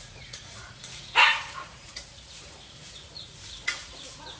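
A dog barks once, about one and a half seconds in, over a steady low hum with faint bird chirps. A single sharp click follows near the end.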